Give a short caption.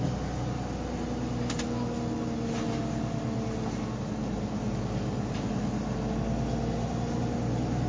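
A double-decker bus's engine and drivetrain running while it drives, heard from the lower-deck cabin, its pitch slowly falling and rising as the bus eases off and picks up speed, with light rattles from the cabin.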